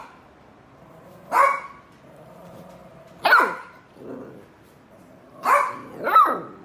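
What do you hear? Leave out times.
A golden retriever howling: two long, steady howls.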